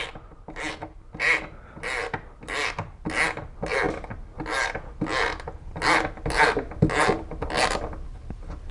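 Hand ratchet worked back and forth in short strokes, a short rasp from the ratchet and the turning screw about twice a second, as a Lisle Mortorq size 0 socket grips a stripped Phillips #3 screw head and backs it out of the wood. The strokes stop a little before the end.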